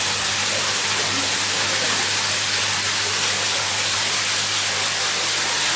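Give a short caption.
Aquarium water bubbling and splashing from tank aeration and filters, over the steady low hum of electric air pumps.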